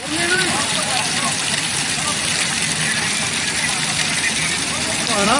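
Steady rush of flowing river water, with men's voices talking faintly in the background and a voice coming up more clearly near the end.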